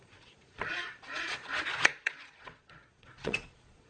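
A chef's knife cutting through a wedge of raw red cabbage with squeaky, crunching sounds, and a sharp knock of the blade on the plastic cutting board about two seconds in.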